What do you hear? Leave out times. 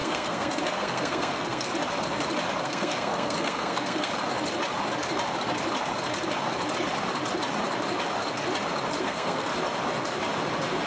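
Corrugated-board flexo printer slotter die-cutter folder-gluer running: a loud, steady mechanical clatter of rollers and feed gear, with many small clicks.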